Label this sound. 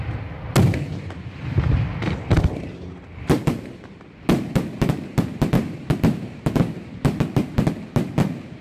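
fireworks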